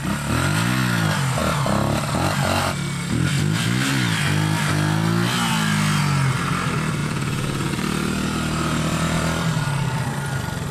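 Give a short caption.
A 1980 Honda XR80's small four-stroke single-cylinder engine being revved hard in several short bursts, its pitch rising and falling each time, as the throttle is wrung out to lift the front wheel in wheelies.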